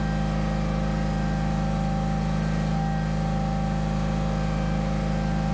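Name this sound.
tractor engine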